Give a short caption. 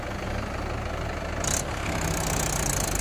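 Mahindra 585 DI tractor's four-cylinder diesel engine working while pulling a fully loaded trolley.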